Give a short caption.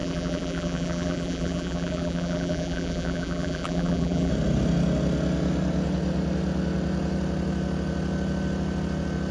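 Two Firman inverter generators running together in parallel.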